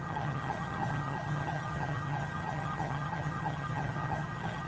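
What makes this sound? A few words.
siren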